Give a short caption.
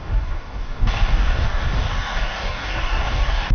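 Wind buffeting the microphone, a gusty low rumble throughout.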